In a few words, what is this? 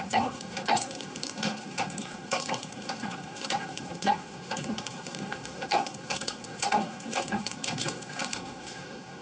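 serving tool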